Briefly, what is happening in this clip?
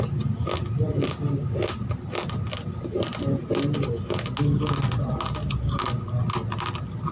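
Raw rice grains crunching between the teeth as they are chewed.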